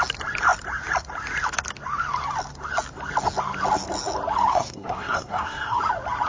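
Spinning fishing reel being cranked to wind in the line: a whine that rises and falls about twice a second with the handle's turns, with light clicking over it.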